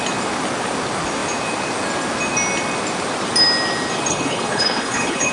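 Wind chime ringing: thin high notes at several fixed pitches sound one at a time, scattered and briefly ringing, over a steady background hiss.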